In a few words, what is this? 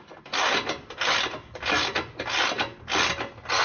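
ratchet wrench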